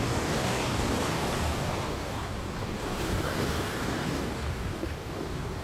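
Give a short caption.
Sea waves washing and breaking, a steady surf with slow swells, mixed with wind on the microphone.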